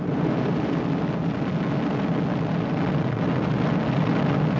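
Steady drone of aircraft engines in flight, an even rumble that builds slightly in the first second and then holds.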